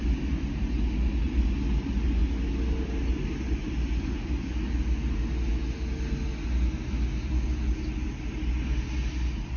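Steady low rumble heard inside a parked van's cabin, with a faint steady tone for a few seconds in the middle.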